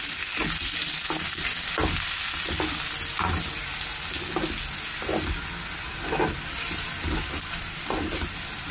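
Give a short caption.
Hot oil sizzling in a steel kadai as whole boiled eggs, fried onions and chilli powder are stirred with a steel spoon.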